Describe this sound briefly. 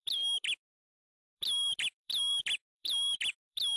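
Male ashy tailorbird (red-headed prenjak) singing.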